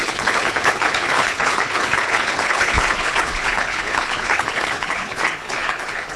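Audience applauding, many hands clapping together; the clapping sets in at once and thins out near the end.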